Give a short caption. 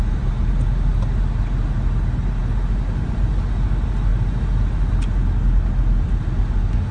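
Car idling, heard from inside the cabin as a steady low rumble.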